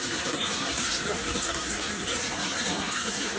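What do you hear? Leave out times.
Steady rush of running water in a koi pond, with a faint steady hum beneath it.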